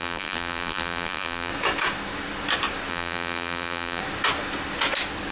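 Keys being typed on a TRS-80 Model 1 keyboard: about a dozen short, irregular clicks in small groups, over a faint steady hum.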